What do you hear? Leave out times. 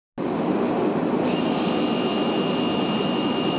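Automatic fabric spreading machine running, a steady mechanical whir with factory noise.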